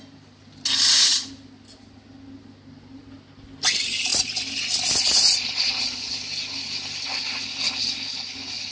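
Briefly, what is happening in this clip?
Commercial espresso machine with a steady hum as a shot pours into the cup.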